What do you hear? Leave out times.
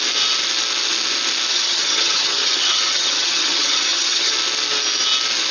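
An angle grinder fitted with a Graff Speedcutter carbide-toothed disc runs steadily while cutting along wooden spoke stock on a copy lathe. The disc's teeth have been ground flat.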